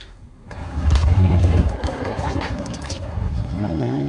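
Water sloshing and swirling in a plastic bowl around a water-soluble toy wrapper that is dissolving. The rush starts about a second in, is loudest early with a low rumble, then runs on steadily and cuts off suddenly.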